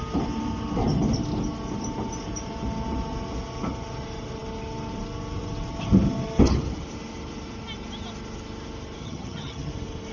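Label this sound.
baler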